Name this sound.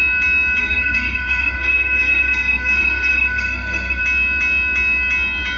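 crossing bell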